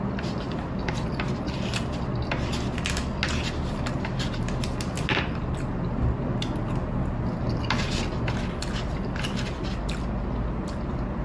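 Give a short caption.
Close-up eating sounds: wet chewing and mouth clicks from a mouthful of macaroni and cheese, with a wooden spoon scooping and scraping the paper tray.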